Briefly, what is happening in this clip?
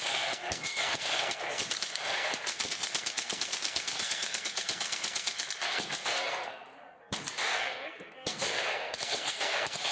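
Fully automatic gunfire from several guns.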